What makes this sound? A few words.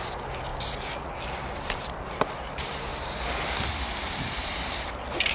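spray can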